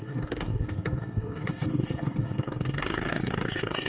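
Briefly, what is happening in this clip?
Motorbike engine running steadily while riding in dense motorbike street traffic.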